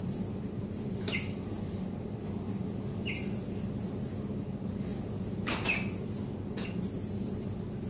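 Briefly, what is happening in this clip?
Caged canaries and finches chirping.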